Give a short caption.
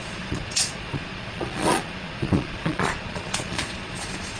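Hands handling a shrink-wrapped cardboard trading-card hobby box and picking at the plastic wrap to open it: scattered taps, clicks and short crinkles.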